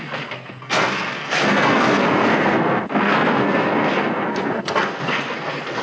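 A crashed car exploding into flames: a sharp bang about a second in, then a bigger blast and the rush of burning fire, with scattered crackles and pops as it slowly dies down.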